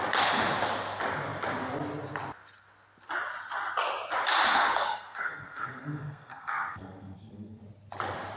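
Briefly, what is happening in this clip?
Table tennis rallies: the celluloid-type ball clicking off the paddles and bouncing on the table in quick alternating strikes, in runs separated by short pauses between points.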